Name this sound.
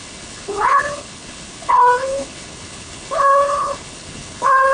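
cat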